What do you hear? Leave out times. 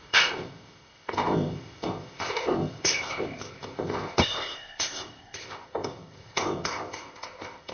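Metal spatula knocking and scraping against a metal wok (kadai) while stirring and mashing softened chopped tomatoes. It makes a string of sharp, irregular clanks, some ringing briefly.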